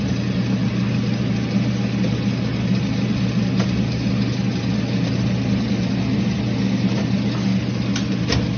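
Steady electrical hum and fan noise of a running commercial refrigerator standing open, with a few light clicks near the end as the plastic tray on its wire shelf is handled.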